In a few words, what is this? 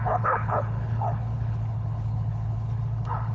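dog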